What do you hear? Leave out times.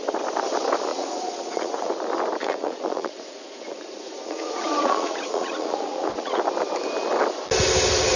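Paper towels rustling and crinkling as they wipe down an air tank.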